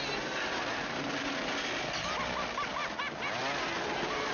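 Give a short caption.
Riding lawn mower engine running hard, its tyre spinning and skidding on dirt.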